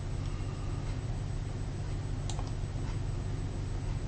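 A few faint, scattered computer mouse clicks, the clearest about two and a half seconds in, over near-silent room tone with a faint steady high whine and low hum.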